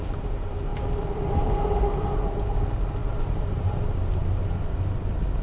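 Ride noise inside a moving Amtrak Coast Starlight passenger car: a steady low rumble of wheels on rail, with a faint steady hum over it.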